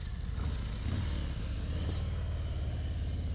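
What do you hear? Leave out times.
Harley-Davidson Ultra Limited's V-twin engine running at low speed.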